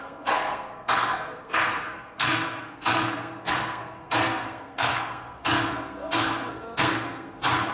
Sounds of unknown professions, coppersmith
Professions only existing in the backyards of Istanbuls smallest streets, we hear, the coppersmith, thinning the metal of a giant kettle.
22 October 2010, ~18:00